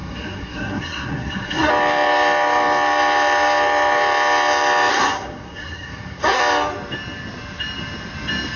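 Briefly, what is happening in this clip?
Amtrak GE P42DC passenger locomotive's horn sounding the grade-crossing pattern.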